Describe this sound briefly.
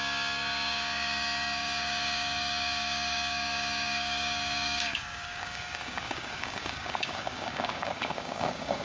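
Small electric air compressor of the trike's air-ride suspension humming steadily, its pitch stepping a couple of times.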